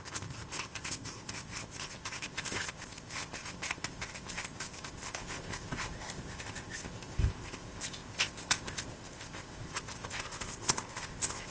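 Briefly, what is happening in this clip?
Knife peeling whole persimmons: faint, quick scraping and clicking as the blade cuts through the skin in long strips.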